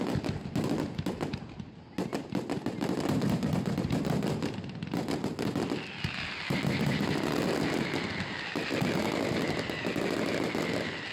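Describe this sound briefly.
Fireworks display: rapid bangs and crackling from bursting shells and ground mines.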